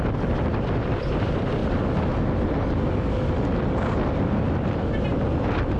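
Steady wind rush buffeting an action camera's microphone while riding a Piaggio Vespa VXL 150 scooter at road speed, with a faint steady hum underneath.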